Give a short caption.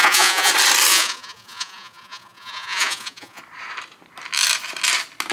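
Gold-tone metal chain strap of a Coach card case jingling and rattling in the hands in several bursts.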